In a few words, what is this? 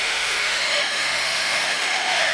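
cordless drill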